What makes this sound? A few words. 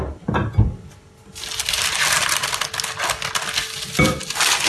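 baking paper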